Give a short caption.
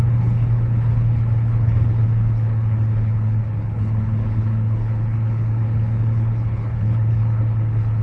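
A 1996 Toyota Camry's 2.2-litre four-cylinder engine heard from inside the cabin through a straight-through exhaust: both catalytic converters hollowed, muffler deleted, resonator kept.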